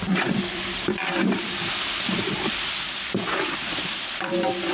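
Onion, tomato and spice masala frying and sizzling in oil in a large metal pot while a metal ladle stirs it, scraping and knocking against the pot several times.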